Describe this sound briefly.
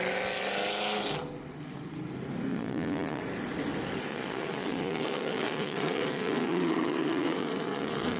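Chevrolet Camaro engines and exhausts cruising at highway speed, a steady drone of several cars together.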